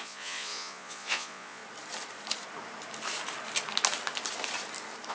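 Paper and card rustling and crinkling as hands handle and unfold a folded paper Christmas countdown, with scattered light taps and a brief high crinkle about three seconds in.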